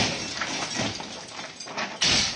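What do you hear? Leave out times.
Burnt plaster and wire-mesh lath being torn down by hand: about a dozen sudden crashes and rattles as chunks rip loose and fall, each tailing off into crunching debris.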